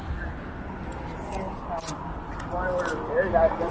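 Low, steady city street rumble from traffic, then passersby talking as they walk close past, their voices growing louder in the last second or so.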